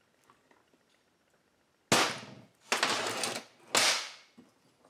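Impact wrench, the tool for taking a chainsaw clutch off, fired in three short bursts starting about two seconds in, each about half a second long and a second or so apart.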